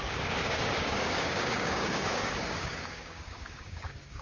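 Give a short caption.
Sea waves breaking and washing up a shingle beach, with wind buffeting the microphone.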